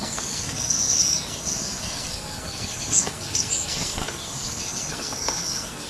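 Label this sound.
songbird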